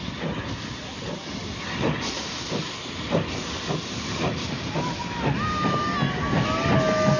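Steam locomotive pulling away with its train: a steady hiss of steam from around the cylinders with exhaust chuffs about a second apart that come quicker and grow louder. High steady tones join in about four and a half seconds in.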